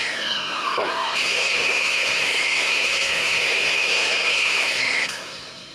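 Cuisinart electric hand mixer beating cake batter: the motor spins up with a rising whine, runs steadily, and is switched off about five seconds in.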